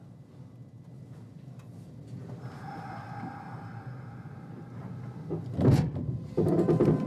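Inside a Kintetsu 5200 series train standing at a station: the passenger doors slide shut with a loud thud about five and a half seconds in. Near the end the Mitsubishi GTO-VVVF traction inverter starts up with a steady whine as the train prepares to pull away.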